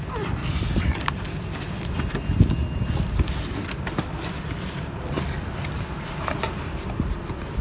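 Cardboard box being opened and handled: flaps folded back, with rustling, scraping and scattered clicks and taps of cardboard, over a steady low rumble.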